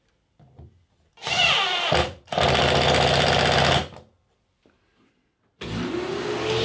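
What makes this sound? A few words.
cordless drill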